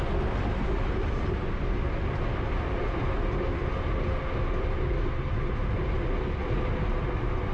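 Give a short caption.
Wind rushing over the microphone of a bicycle-mounted action camera while riding, with tyre noise on asphalt and a faint steady hum.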